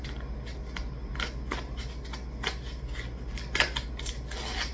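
Small eyeshadow palette's packaging being worked open by hand: a faint, irregular run of small clicks and crinkles.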